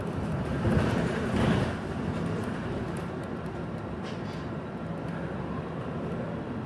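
Cabin noise inside a moving MAN NL323F Lion's City diesel bus: steady engine drone and road noise, with a louder burst of rattling about half a second in.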